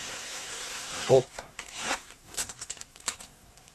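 A white packing-foam sleeve scraping as it is slid off an aluminium-foil-wrapped tube. It makes a steady rustle for about the first second, then scattered foil crinkles and light taps.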